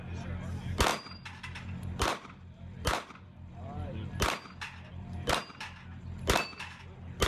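Pistol shots fired singly, eight of them, about one a second.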